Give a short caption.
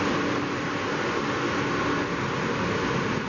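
New York City subway train running, heard from inside the car: a steady rumble of wheels on the rails with a low hum.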